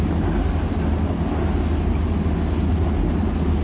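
Room tone on an old cassette recording: a steady low hum with faint hiss, with no distinct event.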